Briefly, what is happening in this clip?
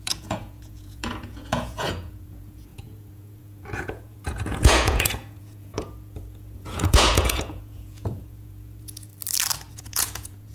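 Bench handling noises: faint clicks and rustles of material being handled.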